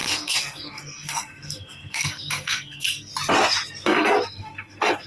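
Steel spoon clinking and scraping against a metal cooking pot while stirring ghee into the millet mixture: a string of sharp, irregular clinks.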